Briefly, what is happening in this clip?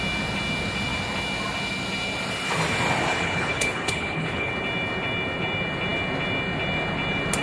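EMD diesel road-switcher locomotive running, with a steady high-pitched whine over the engine.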